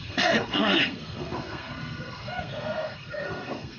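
A person coughs twice in quick succession, two short rough bursts close together.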